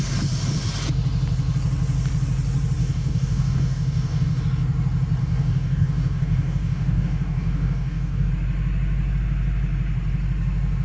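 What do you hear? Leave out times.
The carbureted engine of a 1978 Pontiac Phoenix idling steadily with an even low pulse.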